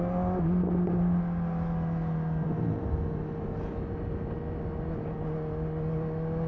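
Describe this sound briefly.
BMW S 1000 XR's inline-four engine through a Cobra slip-on exhaust with the dB killer removed, being ridden: the revs climb and fall several times.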